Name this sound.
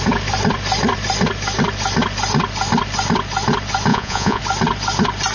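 pneumatic mole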